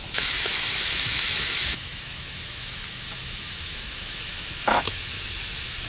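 Steady hiss of a clay pot of water heating on a wood fire, loud for about a second and a half and then cut off sharply, with a fainter hiss after. A short sharp knock about four and a half seconds in.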